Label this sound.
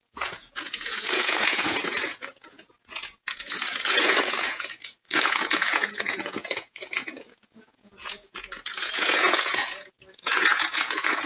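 foil wrapper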